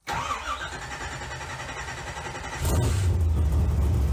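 Car engine starting: a lighter sound for the first couple of seconds, then from about three seconds in it runs loud with a deep, steady rumble.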